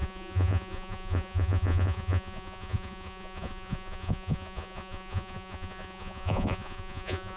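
Irregular sharp clicks and knocks over a steady low electrical hum, with a louder cluster of knocks about six and a half seconds in.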